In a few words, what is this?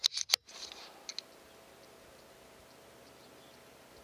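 air rifle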